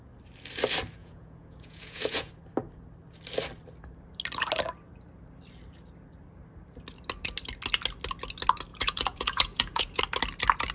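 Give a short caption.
A chef's knife slicing through a bunch of garlic chives on a cutting mat, about six separate crunchy strokes.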